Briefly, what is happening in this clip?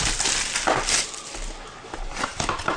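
Plastic and foil wrapping of a 2022 Topps Five Star trading-card pack crinkling and crackling as it is unwrapped by hand.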